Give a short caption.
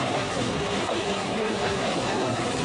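Alishan Forest Railway narrow-gauge train running, heard from inside the carriage: a steady rumble with irregular clicking of the wheels over the rails.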